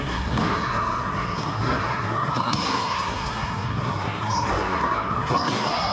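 One-wall racquetball rally: the ball cracks off the wall, floor and racquets in several sharp irregular hits starting about one and a half seconds in, with a few short sneaker squeaks, over a steady hum from the gym's wall fans.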